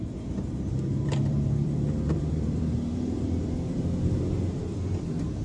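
Car driving, heard from inside: a steady low engine hum and road rumble, with two faint clicks about one and a half and two and a half seconds in.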